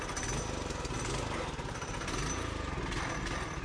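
Trailmaster MB200 minibike's 196cc engine running and revving up and down several times, its governor just modified by removing a screw for a higher governor setting.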